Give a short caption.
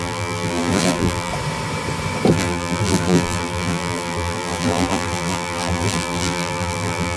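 Gas furnace draft inducer fan motor running with a steady whine, while irregular clicks and knocks come and go from handling at the open cabinet.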